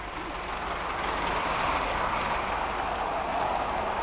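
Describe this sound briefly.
A motor vehicle passing on the highway close by.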